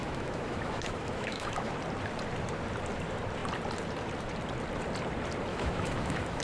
Lot. Capo Di Feno, Ajaccio, France - Capo Di Feno 01
Capo Di Feno Beach Sound
Captation ZOOM H6